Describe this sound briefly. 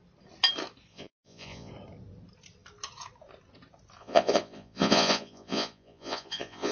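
Crunching and chewing of hard chunks of edible clay.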